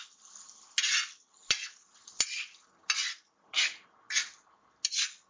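A metal spoon scraping and stirring thick poppy-seed and onion masala on an iron tawa, in about seven quick strokes. Two sharp metal clinks come about one and a half seconds in, and the stirring stops about a second before the end.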